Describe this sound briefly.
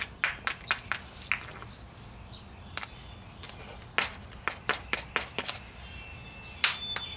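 Quartzite hammerstone striking a flint piece in knapping.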